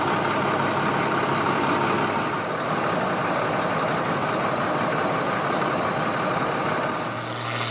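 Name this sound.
tractor engine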